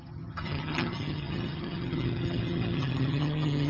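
An engine comes in sharply under half a second in and keeps running, its pitch climbing slowly and steadily over the next few seconds.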